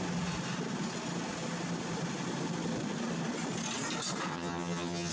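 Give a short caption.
Diesel engines of a Cat 320D excavator and a light Isuzu dump truck running steadily, the truck's engine pulling as it creeps forward into loading position.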